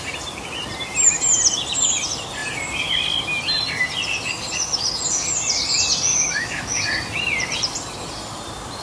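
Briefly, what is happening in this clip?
Several songbirds chirping and singing over a steady outdoor hiss.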